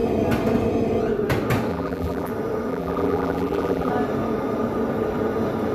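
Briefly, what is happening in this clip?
Commercial gas wok burner and extractor hood running with a loud, steady rush and hum.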